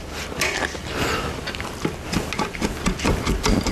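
Irregular light metallic clicks and knocks from hands working on the loosened cast-iron cylinder head and valve gear of a 1929 McCormick Deering engine. They come more often and louder over the last couple of seconds.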